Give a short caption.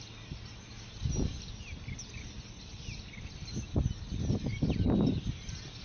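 Many small birds chirping in the background, short quick calls overlapping throughout.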